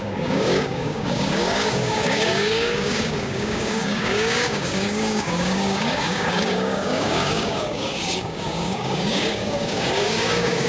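Two drift cars sliding in tandem, their engines revving up and down over and over while the tyres squeal and skid continuously.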